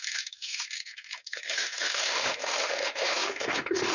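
Clear plastic packaging bags crinkling and crackling as they are handled and unpacked, in irregular bursts that get busier after the first second or so.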